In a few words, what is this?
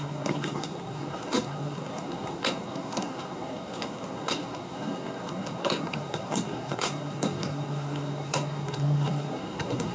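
rubber bands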